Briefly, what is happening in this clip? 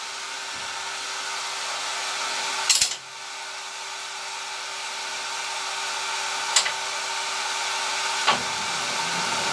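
Old Colchester screw-cutting lathe running under power while cutting a metric thread, with a few sharp clicks from its controls.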